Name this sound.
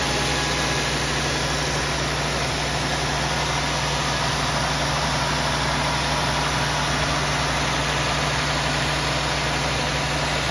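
tractor engine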